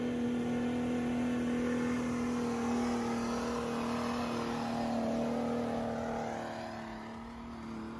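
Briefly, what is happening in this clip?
An off-road vehicle's engine revving high and held at a steady pitch while driving through deep, slippery mud.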